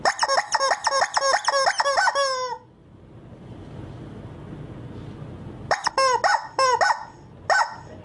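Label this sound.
rubber chicken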